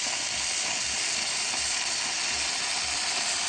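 Electric baby bottle warmer sizzling and hissing steadily as the water in its reservoir heats to steam.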